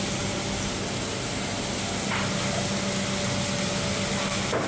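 Chicken mince cooking in an aluminium wok over a gas flame: a steady sizzling hiss under a low hum. A wooden spatula knocks against the pan twice, lightly about two seconds in and louder near the end.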